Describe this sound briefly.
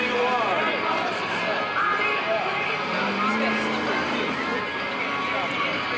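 The Madusa monster truck's supercharged V8 revving as the truck spins donuts in the mud, its engine note rising and falling over and over.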